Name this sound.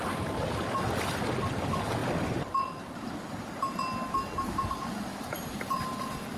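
rock hammer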